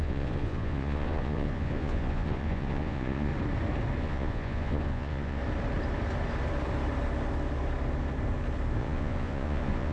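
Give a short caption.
Steady engine and road noise from a vehicle being driven along a city street.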